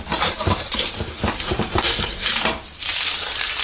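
Paper sugar sachets crinkling and rustling as a handful is pulled out of a metal cooking pot, with light taps of handling; the crinkling is densest near the end.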